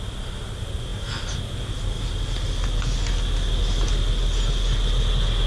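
Steady low rumble of a large river passenger launch's engines, growing gradually louder toward the end, with a faint steady high whine above it.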